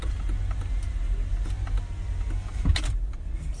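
Low, steady road rumble inside a moving car's cabin, with scattered small clicks and a sharper knock about three seconds in.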